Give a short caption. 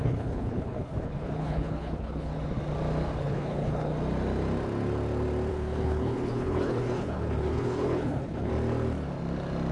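Honda Rancher ATV's single-cylinder four-stroke engine running under changing throttle, its pitch rising and falling several times as it speeds up and slows on the trail.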